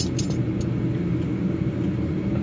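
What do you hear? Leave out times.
A steady low engine rumble, like an engine idling, runs with no change throughout.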